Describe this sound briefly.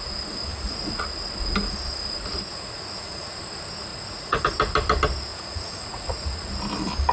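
Small clicks and taps of a utensil against a paper instant-noodle cup as it is eaten from.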